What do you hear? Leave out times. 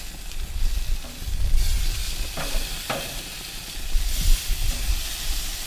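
Stuffed chicken breast sizzling on a hot grill grate.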